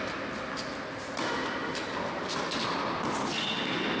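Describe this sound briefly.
Tennis rally on an indoor hard court.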